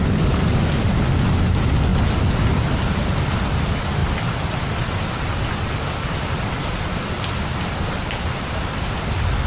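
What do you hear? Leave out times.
Steady rain falling.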